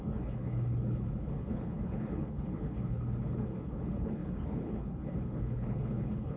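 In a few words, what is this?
hum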